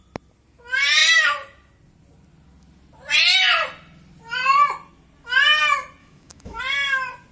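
Kittens meowing: six separate meows, each rising then falling in pitch, coming about once a second from about a second in. A single sharp click about half a second in.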